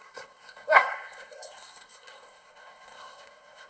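A dog barks once, loudly, about a second in, amid dogs at play; faint light clicks follow.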